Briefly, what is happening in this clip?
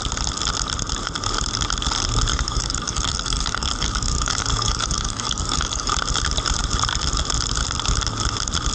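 A car driving on wet roads in heavy rain: steady rain noise and tyre hiss over a low engine rumble, with faint patter of drops.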